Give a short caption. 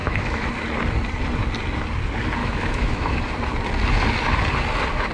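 Wind buffeting the microphone over mountain bike tyres rolling on a dirt singletrack, a steady rumble and hiss.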